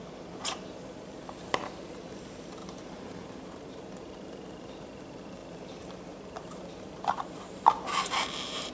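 A few light clicks and knocks from handling plastic ice-lolly moulds and carrot pieces on a wooden chopping board, with a short cluster of clatter and rustling near the end as a stick-lid is fitted.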